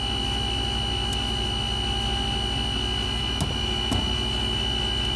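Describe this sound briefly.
Steady high-pitched electrical whine and hum of the Avro Vulcan's powered-up cockpit systems, engines not yet started.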